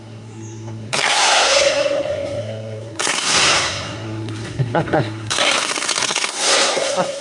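Heckler & Koch MP5A3 9mm submachine gun with a Silencerco Octane 9 HD suppressor fired on full auto: two short bursts about two seconds apart, then a longer burst of about a dozen rounds five and a half seconds in, each burst followed by the ringing of hit steel targets.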